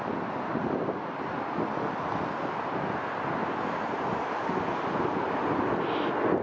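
Steady engine noise from a small twin-engine plane on the runway, mixed with wind buffeting the microphone, growing slightly louder near the end.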